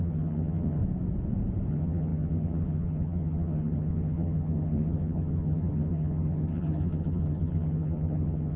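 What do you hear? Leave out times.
Steady jet airliner cabin noise at cruise, heard from a seat over the wing: the constant rush of airflow and the engines, with a steady low drone.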